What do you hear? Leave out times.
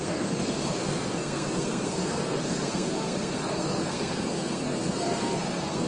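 Steady, even rushing background noise, like machinery or ventilation running in a large room, unchanged in level throughout.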